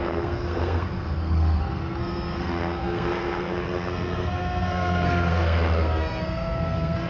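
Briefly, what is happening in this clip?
Radio-controlled model helicopter flying aerobatics: a pitched whine of motor and rotor that swells and glides up and down in pitch as the manoeuvres change.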